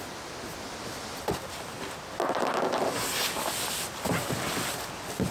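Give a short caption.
Cardboard tent walls and floor being handled as a person crawls inside.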